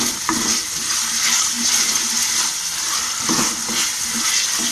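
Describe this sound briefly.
Onions sizzling in oil in a metal kadai with ginger-garlic paste, stirred and scraped with a wooden spatula. The spatula knocks against the pan many times.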